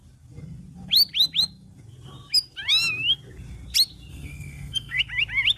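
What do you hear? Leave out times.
Cucak rawis bulbul singing: clear whistled notes sweeping up and down, with short pauses.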